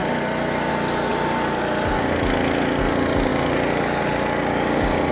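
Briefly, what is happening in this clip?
Honda petrol engine of a Caiman Rolo 70H flail mower running steadily under load as it cuts tall grass.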